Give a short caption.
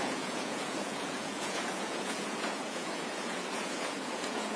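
Steady, even hiss of room background noise, with no clear single event.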